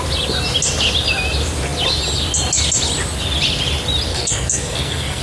amb - outdoor nature birds
ambiance, ambience, birds, field-recording, galiza, nature